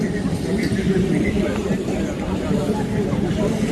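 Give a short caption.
Crowd chatter: many people talking at once, no single voice standing out, over a steady low hum.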